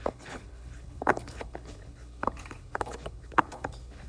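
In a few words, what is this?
pop-it toy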